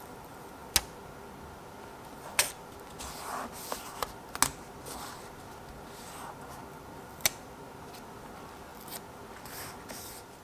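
Tweezers handling paper stickers and pressing them onto a planner page: several sharp clicks and taps a second or more apart, with soft paper rustling in between.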